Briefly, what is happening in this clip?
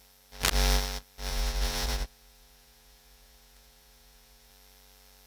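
Electrical hum and buzz from the sound system.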